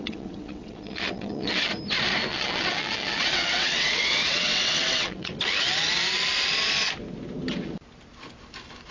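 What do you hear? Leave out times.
Cordless drill turning an M6x1.0 tap to cut threads for a mounting bolt, its motor whine rising and falling in pitch as the speed changes.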